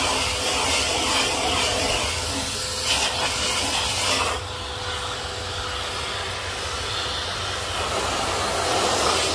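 Filter Queen Majestic canister vacuum running, its brush nozzle sucking fine dust off wooden furniture: a steady rush of air with a faint motor whine. The rushing drops slightly about four seconds in.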